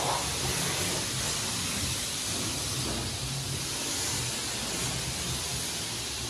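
Self-service car wash pressure-washer lance spraying a steady high-pressure jet of water onto a car's bodywork, a continuous hiss.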